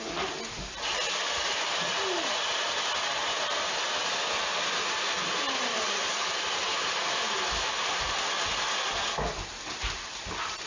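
Water being poured in to cook the rice: a steady hiss that starts abruptly about half a second in and cuts off abruptly near the end.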